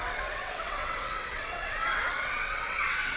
Children playing in the schoolyard.